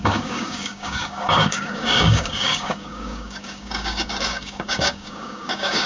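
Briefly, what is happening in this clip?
Handling noises as braided fabric-covered lamp cable is pulled through a wooden lamp base.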